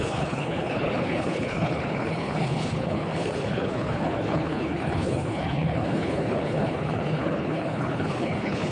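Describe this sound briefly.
A Pakistan Railways diesel train standing at the platform with its engine running: a steady hum under the noise of a busy station.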